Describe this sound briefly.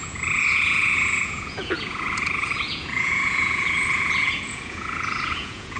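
A chorus of frogs calling.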